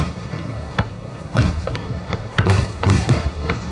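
Aerial fireworks shells bursting in a quick, irregular series of booms and cracks, about eight in four seconds, coming closer together in the second half.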